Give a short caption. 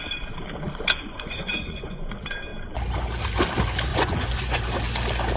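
Dogs panting, mixed with water splashing as they wade in the lake.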